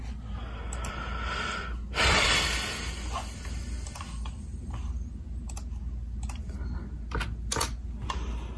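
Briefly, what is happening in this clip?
Sparse keystrokes on a computer keyboard and clicks, over a steady low hum.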